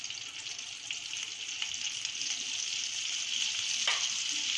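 Butter and oil sizzling on a hot tawa, a steady hiss that grows slowly louder, with a single sharp click about four seconds in.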